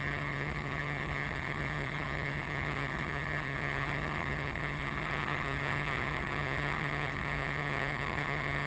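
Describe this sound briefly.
Sport ATV engine running steadily while riding along a dirt road, with wind noise on the camera microphone.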